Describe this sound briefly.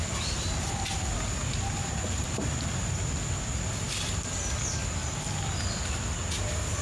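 Garden ambience: a steady low wind rumble and a thin high whine.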